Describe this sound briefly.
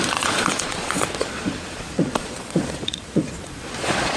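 Hands handling an ice-fishing tip-up at the hole.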